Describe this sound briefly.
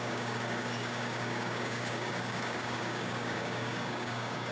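Vertical milling machine face-milling a 6061 aluminum plate with a large face mill on a finishing pass: a steady, loud run with a low hum.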